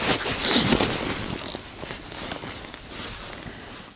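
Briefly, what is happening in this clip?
Footsteps crunching through snow on river ice.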